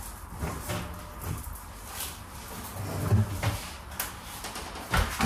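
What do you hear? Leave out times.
Soft knocks as mesh laundry bags holding sneakers are pushed into the drum of a front-loading washing machine.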